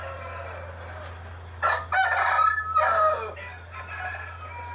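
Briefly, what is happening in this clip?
Aseel roosters crowing.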